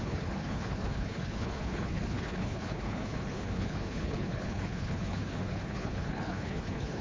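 Steady low drone of a car ferry's engines while it is underway, under an even rush of noise.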